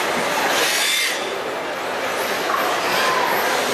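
Electric RC drift cars circling the track: their motors whine, rising and falling in pitch with the throttle, over a steady hiss of tyres sliding on the track surface.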